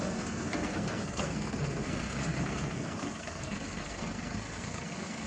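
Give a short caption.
Heavy diesel engines of a Komatsu PC200 hydraulic excavator and dump trucks running steadily.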